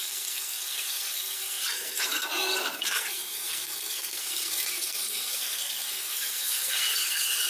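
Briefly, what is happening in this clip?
Fast-forwarded location sound of someone walking through a hotel lobby and corridors: a rushing, raised-pitch noise with a few steady high tones.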